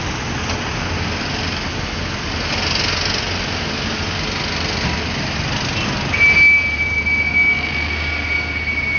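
Steady loud rushing noise, with a single high, steady squeal that starts about six and a half seconds in and lasts about three seconds.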